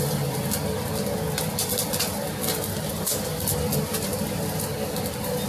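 Busy grill-kitchen noise: a steady low hum of running machinery, with scattered sharp clicks and knocks. A faint high tone sets in near the end.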